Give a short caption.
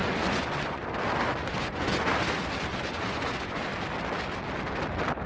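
V-22 Osprey tiltrotor hovering low in helicopter mode, its rotors and engines running loud and steady, with the rotor downwash blasting wind across the microphone.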